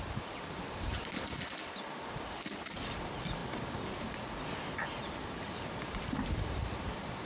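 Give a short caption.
Insects buzzing in a steady high-pitched drone, with faint short chirps scattered over it. A few brief crackling rustles come in.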